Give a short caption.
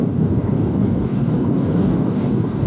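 Jet airliner engines running, a steady loud roar.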